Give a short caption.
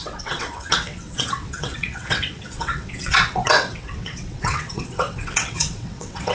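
A man chugging bourbon straight from the bottle.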